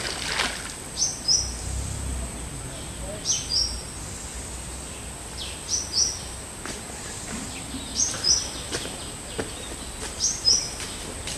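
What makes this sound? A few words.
bird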